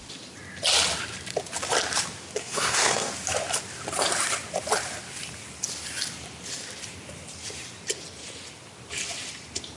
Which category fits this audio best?
Sound effects > Human sounds and actions